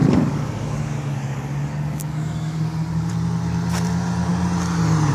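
Car on the road driving toward the crossing: a steady low engine hum with tyre noise that holds for several seconds, shifting slightly near the end.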